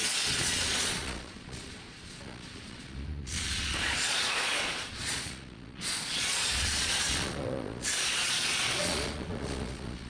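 Sound installation giving out swells of rustling hiss, four in a row, each lasting a second or two with a low rumble beneath, separated by quieter gaps.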